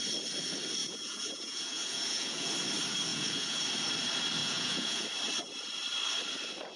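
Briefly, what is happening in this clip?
Dassault Falcon 50's three Honeywell TFE731 turbofan engines running at idle as the jet taxis: a steady high whine over the rush of the exhaust.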